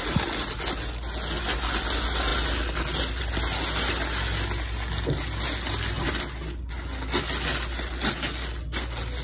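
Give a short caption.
Thin plastic grocery bags crinkling and rustling as hands handle and pull at them, with a few brief clicks.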